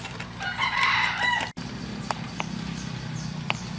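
A rooster crows once, a call of about a second starting about half a second in. A few sharp clicks follow later, chopsticks tapping the small ceramic dipping bowl as the salt-and-pepper dip is stirred.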